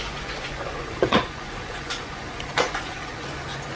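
Glass pot lid set onto a metal saucepan: a sharp clink about a second in, then a lighter click near three seconds, over a faint steady background.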